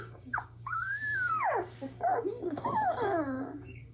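Black Labrador puppies, 17 days old, whining and squealing: a couple of short squeaks, then a long cry that arches up and falls steeply, then several wavering whines that drop in pitch.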